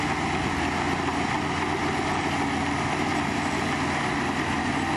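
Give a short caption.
Shantui crawler bulldozer's diesel engine running steadily as the dozer pushes a pile of soil with its blade.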